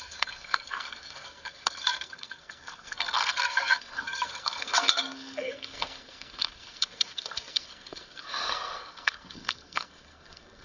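A metal knife scraping and tapping inside an iron kadai holding live mud crabs: irregular clicks and scrapes against the pan and the crab shells, busiest around three and a half seconds in, with a longer scrape near the end.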